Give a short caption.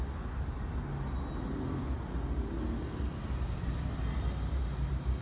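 Steady, deep roar of an Airbus A320-214's twin CFM56 turbofan engines as the airliner climbs away after takeoff.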